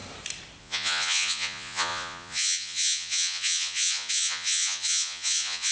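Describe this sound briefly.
Socket ratchet clicking as it unscrews a spark plug from a motorcycle cylinder head. After some soft handling.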